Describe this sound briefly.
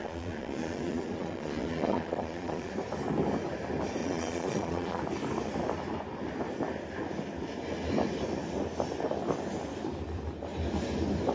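Iron ore train running over the track, heard from on top of an open ore wagon: a steady rattling rumble of wagons and wheels on the rails, broken by frequent irregular clanks.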